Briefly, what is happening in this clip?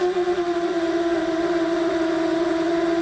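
Mini X260 quadcopter's four RCX 1804 2400KV brushless motors and 5x4 props whining in flight, heard through the onboard camera. The whine is steady, and its pitch dips and rises slightly as the throttle changes.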